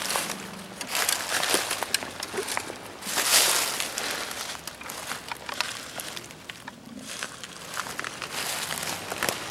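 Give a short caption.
Footsteps crunching through dry fallen leaves, uneven and irregular.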